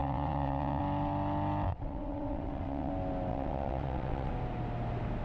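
Toyota A90 Supra's exhaust note while driving, a steady droning stack of engine tones. The pitch drops sharply just after the start and creeps up a little. The sound breaks off abruptly about one and a half seconds in, then picks up again and slowly falls as the revs ease off.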